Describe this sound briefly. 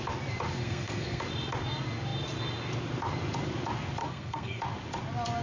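Cleaver chopping roast pork on a chopping board.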